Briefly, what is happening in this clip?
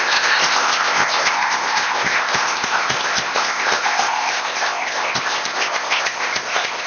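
A standing congregation applauding steadily, a dense patter of many hands clapping.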